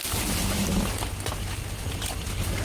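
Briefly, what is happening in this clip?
Shallow muddy water sloshing and trickling as hands work through it, with frequent sharp crackles of grass stems and twigs being pushed aside.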